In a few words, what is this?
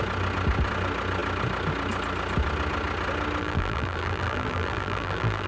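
tractor engine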